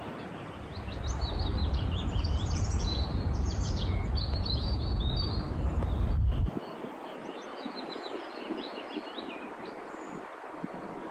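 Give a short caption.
Birds singing and chirping.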